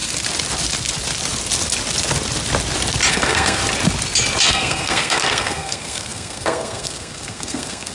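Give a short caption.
Hooves and feet of a flock of sheep and dogs pattering and rustling through grass and fallen leaves.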